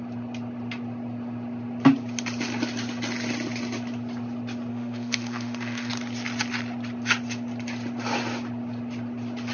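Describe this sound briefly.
Groceries being unpacked onto a kitchen counter: plastic packaging crinkling in short bursts and sharp knocks as items are set down.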